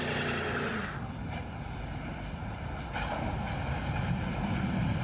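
V8 sports car doing a burnout: the engine is held at high revs with the rear tyres screeching. The screech stops suddenly about a second in, and the engine runs on at lower revs, swelling again near the middle.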